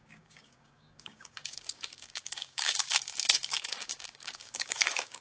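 Crinkling and crackling of a foil trading-card pack wrapper being handled by hand. It is faint at first and starts about a second in, then becomes a dense, louder crackle from about three seconds in.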